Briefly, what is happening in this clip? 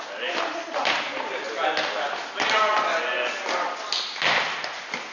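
Volleyballs being spiked and hitting the gym floor.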